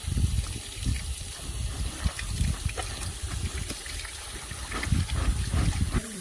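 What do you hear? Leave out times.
Tap water pouring onto cut green beans in a metal mesh colander while a hand rubs and turns them, splashing and pattering on the mesh.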